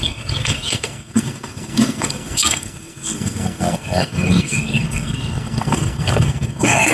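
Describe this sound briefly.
Hands working on a chainsaw and shifting metal hand tools: scattered clicks, light knocks and rustling.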